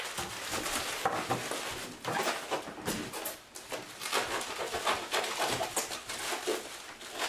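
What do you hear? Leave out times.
Bubble wrap crinkling and rustling in dense, continuous crackles as it is handled and pulled off a wrapped object.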